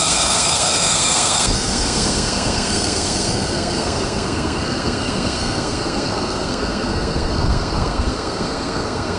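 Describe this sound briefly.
F-35 Lightning II jet fighters' turbofan engines running while the jets taxi: a loud, steady jet noise with a high whine of several held tones.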